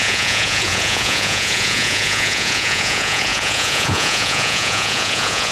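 Masala-coated mackerel sizzling steadily in hot coconut oil in a non-stick pan, just turned over to fry the second side.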